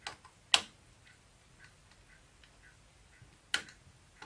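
Screwdriver tightening screws in a VCR's tape-loading mechanism: a few faint sharp clicks and small ticks, the loudest about three-quarters of a second in and another near the end.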